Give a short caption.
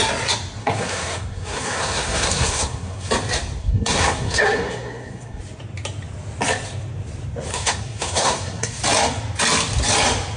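Hand tools working on masonry: repeated short scrapes and knocks at an irregular pace, over a steady low hum.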